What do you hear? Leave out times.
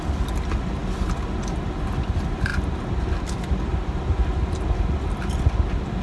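Steady low rumble inside a car, with a few faint clicks and mouth sounds from eating an ice cream cone.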